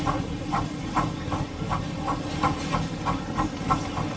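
7½-inch gauge live-steam scale locomotive running under way, with an even beat of about three a second over a steady hiss of steam.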